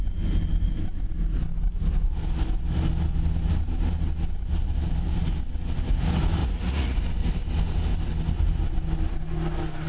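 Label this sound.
car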